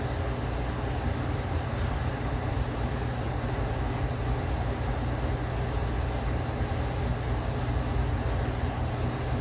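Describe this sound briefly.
Engine of a rear-loading garbage truck running with a steady low rumble as the truck manoeuvres.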